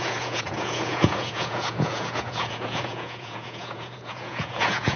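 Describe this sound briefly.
A 2-inch paintbrush scrubbing liquid clear into a canvas in rapid back-and-forth bristle strokes, with a few short pauses. This is the thin base coat being worked in before wet-on-wet oil painting.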